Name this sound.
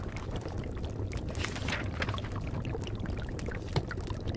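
water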